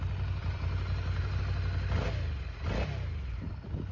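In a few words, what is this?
motorcycle engine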